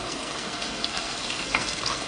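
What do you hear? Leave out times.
Ground spice paste of garlic, shallots, nutmeg and pepper sizzling as it fries in oil in a frying pan, with scattered crackles and pops.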